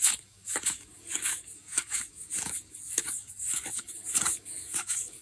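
Trading cards being slid one at a time off a stack and onto another in the hands: faint, short papery swishes and light snaps, about one or two a second.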